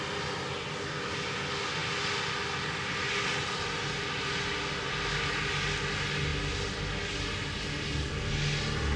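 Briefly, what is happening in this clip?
Claas Lexion combine harvester running in the field.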